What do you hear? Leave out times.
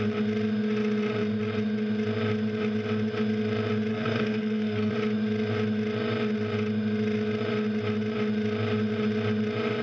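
Quadcopter's electric motors and propellers running steadily in flight, heard from the camera mounted on the aircraft.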